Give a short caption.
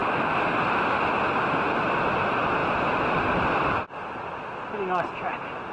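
Rushing river water, broken by several abrupt cuts.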